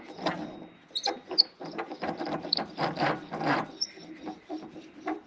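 Irregular metal clicks, scrapes and knocks as the front locking plate of an air conditioning compressor is worked loose by hand, busiest in the middle.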